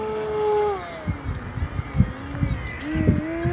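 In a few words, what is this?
RC airplane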